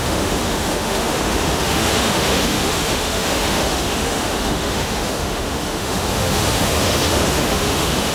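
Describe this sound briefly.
Ocean surf: waves breaking and washing in.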